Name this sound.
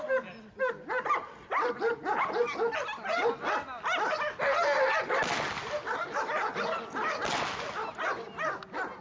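dog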